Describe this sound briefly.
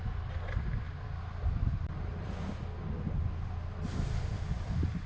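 Air tool hissing in three bursts as it spins out inlet manifold bolts.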